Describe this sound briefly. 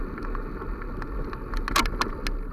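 Bicycle ridden over a bumpy dirt forest trail.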